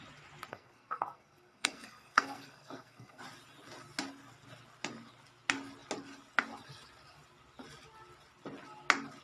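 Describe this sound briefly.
A utensil stirring a thick creamy sauce in a dark pan, knocking and scraping against the pan in a string of irregular clicks.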